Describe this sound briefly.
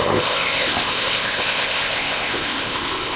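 Pangasius fillet and onions sizzling steadily in a nonstick frying pan. A spatula scrapes and taps against the pan a few times.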